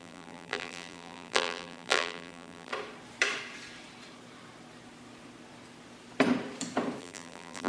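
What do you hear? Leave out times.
Irregular knocks and clinks of a plastic blender jar and a drinking glass as a thick smoothie is poured out.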